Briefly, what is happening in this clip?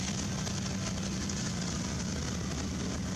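Engines of a column of motorcycles, many of them large touring bikes, running as they ride slowly past.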